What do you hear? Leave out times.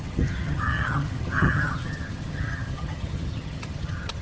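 Crows cawing over and over, a dozen or so short harsh calls at irregular intervals.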